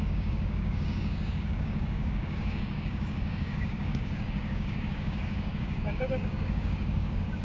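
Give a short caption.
Footballers shouting to each other across an outdoor pitch during play, with a few sharp knocks of the ball being kicked. A steady low hum runs underneath.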